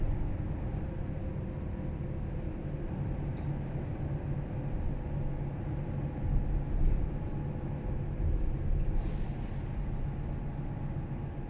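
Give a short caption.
Mercedes-Benz O530 Citaro Facelift city bus heard from inside while riding.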